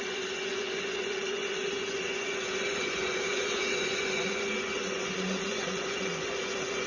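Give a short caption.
Electric stand mixer running at a steady speed, its whisk beating a frothy white mixture in a stainless steel bowl: an even motor whine over a constant whirring hiss.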